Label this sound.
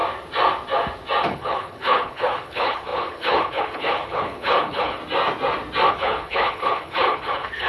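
model train sound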